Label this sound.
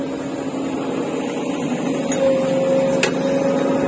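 diesel engine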